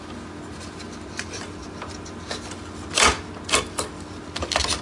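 A sharp plastic click about three seconds in, followed by a few lighter clicks and taps, as a plastic piece inside an Epson SureColor P600 printer is worked out of its retaining clip.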